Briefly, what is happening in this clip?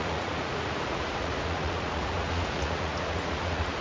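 Steady rush of wind through conifer forest, an even hiss, with faint high-pitched bird chirps now and then.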